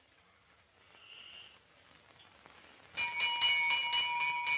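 An electric doorbell ringing continuously, starting about three seconds in after a few seconds of faint soundtrack hiss.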